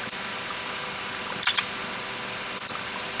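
Four faint clicks of a computer mouse button, each a quick double tick as the button is pressed and released, irregularly spaced.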